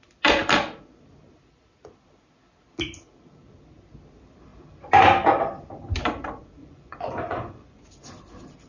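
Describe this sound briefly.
Toiletry containers being handled.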